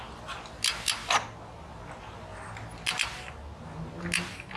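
Click-type torque wrench tightening a knock sensor: a handful of sharp metallic clicks, two of them in quick pairs, about a second in and again about three seconds in. The click is the wrench signalling that the set torque has been reached.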